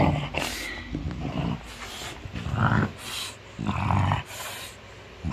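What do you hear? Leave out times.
A French bulldog's short growls and grunts, in about six irregular bursts, as it mauls and shakes a plush toy.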